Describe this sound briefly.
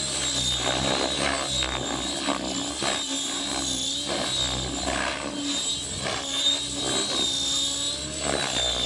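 Align T-REX 700E electric RC helicopter in flight: the rotor and electric motor whine rises and falls in pitch as it manoeuvres, and the level swells and fades.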